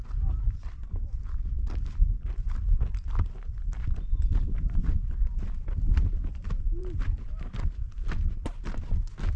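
Footsteps on a stony dirt path, a steady walking rhythm of about two to three steps a second, over a low rumble.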